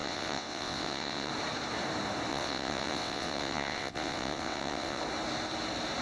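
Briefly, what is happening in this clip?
PECO tunnel car wash running: tall rotating wraparound brushes wash a car on the conveyor amid water spray, giving a loud, steady wash of noise with a constant machine hum.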